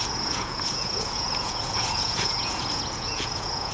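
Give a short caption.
Crickets trilling in a steady, high-pitched chorus, with scattered faint rustles and clicks from a dog pushing through tall brush.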